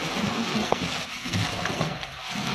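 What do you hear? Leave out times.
Plastic bag rustling and crinkling as loose, damp earthy substrate is tipped out of it onto a plastic tarp, a soft continuous hiss of sliding crumbs.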